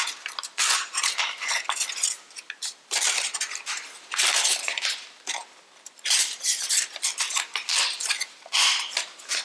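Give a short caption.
Tissue-foil origami paper being folded and creased by hand. It crinkles and rustles in an irregular run of crackles with short pauses.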